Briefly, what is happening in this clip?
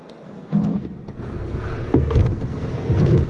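A canoe hull sliding and scraping down a brushy slope: branches and shrubs brush and crackle along its sides, with knocks and rattles as it lurches.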